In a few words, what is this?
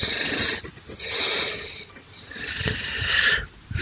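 pen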